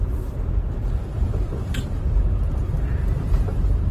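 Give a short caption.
Steady low rumble of a car's tyres and engine heard from inside the cabin while driving over a badly damaged highway.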